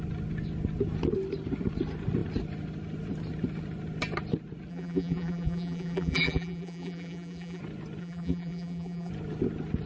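Wooden spatula knocking and scraping against a stainless steel mixing bowl as a salad is tossed: a dozen or so scattered sharp knocks, over a steady low hum.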